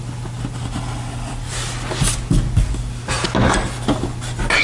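Pencils scratching on paper as two people draw, with a few light knocks of hands or pencils on the paper and table, the sharpest about two and a half and three and a half seconds in.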